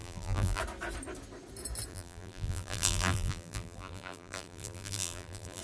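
A dog panting during rough play, with scattered rustling and light knocks from the handling close to the microphone.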